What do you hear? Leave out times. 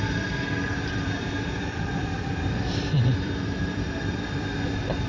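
Steady low background rumble with a constant hum, like a running machine or distant traffic.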